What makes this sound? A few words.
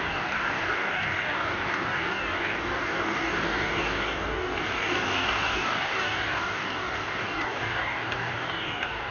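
background noise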